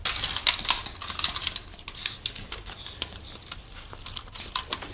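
Small dog chewing and tearing at a plastic toy and shredded paper, a run of quick crackling clicks, densest in the first couple of seconds and thinning out after.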